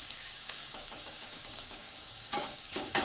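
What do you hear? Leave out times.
Pakoras sizzling as they deep-fry in oil in a steel pan.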